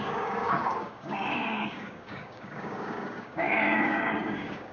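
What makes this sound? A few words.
dog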